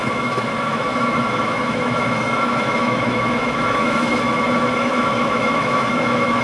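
Steady drone: several held tones over an even hiss, unchanging throughout.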